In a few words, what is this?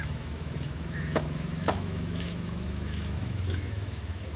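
cleaver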